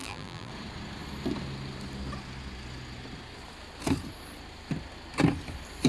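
A few sharp plastic clicks and knocks as the rear light unit of a 2007 Toyota Avensis is handled and pulled free, coming in the second half with the loudest about two thirds of the way through. A faint low hum sits under the first half.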